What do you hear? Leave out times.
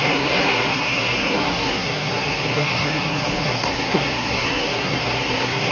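3D printer running in the background: a steady low hum.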